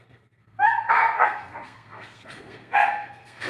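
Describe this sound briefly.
Dogs barking in sharp bursts: about eight barks in three quick clusters of two or three, during a scuffle in which a female dog fends off a husky trying to mount her.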